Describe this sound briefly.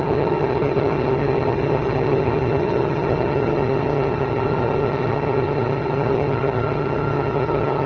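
Inside a KiHa 11 diesel railcar running on the line: the engine and drive run steadily under power with a set of steady droning tones over the rolling noise.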